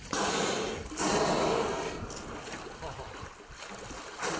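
Killer whales blowing as they surface: a sudden breathy rush that lasts about two seconds, then a shorter blow near the end, over lapping water.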